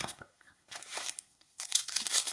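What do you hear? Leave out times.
Foil wrapper of a baseball card pack being torn open and crinkled by hand. A few light crackles come first.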